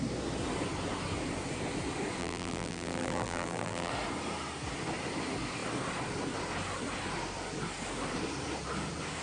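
Pressure-washer wand spraying a fan jet of water onto a car's alloy wheel and tyre, rinsing it: a loud, steady hiss of spray that starts at once and cuts off near the end.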